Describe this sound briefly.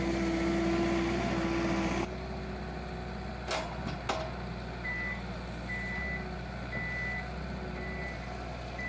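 Skid steer loader's engine running steadily while it works a bale clamp.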